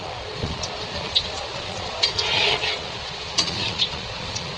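Bread slices deep-frying in hot refined oil. There is a steady sizzle with sharp crackles and pops every second or so, and a busier patch of crackling midway.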